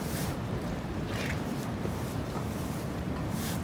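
A black alpaca snuffling, a few faint, short breathy sniffs with its nose up against a cat.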